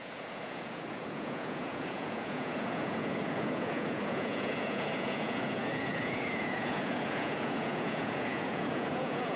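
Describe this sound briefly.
Hurricane-force wind blowing steadily, with a thin whistle that wavers in pitch, the sound of wind through wires and structures.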